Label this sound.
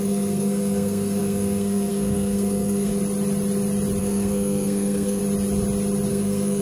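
electrical hum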